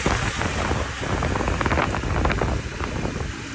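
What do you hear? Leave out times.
Vehicle driving on a road, with wind buffeting the microphone over a steady rumble of road noise.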